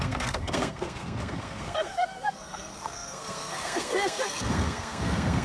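Scattered shouts and calls of people on a sled hill, short rising and falling cries around one and a half seconds in and again about three and a half seconds in, over a low wind rumble on the microphone that drops away in the middle.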